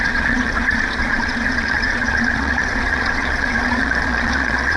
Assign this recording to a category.
Soundscapes > Nature